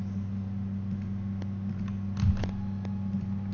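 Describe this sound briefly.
Scattered computer mouse clicks over a steady low electrical hum.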